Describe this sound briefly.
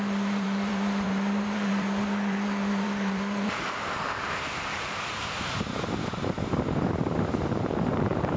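Vacuum cleaner running loudly, its hose supplying air to drive a Lego model steam engine: a steady motor hum under a rushing of air.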